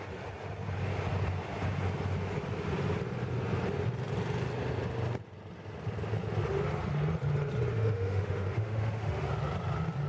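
Several vintage tractor engines running as the tractors drive slowly past one after another, the engine note changing as each one goes by. The sound dips briefly about five and a half seconds in.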